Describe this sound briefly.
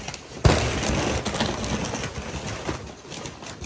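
Crumpled brown kraft packing paper crinkling and rustling as it is handled and pushed aside.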